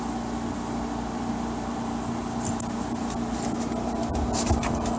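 A small dog's claws clicking and scratching on a tile floor, in light irregular ticks starting about two and a half seconds in, over a steady low household hum.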